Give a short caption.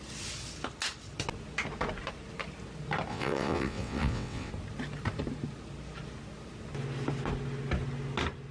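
Soy-sauce marinade being ladled from a pot over salmon and eggs in a plastic container: liquid pouring and dripping, with scattered clinks and knocks of the metal ladle against the pot and container.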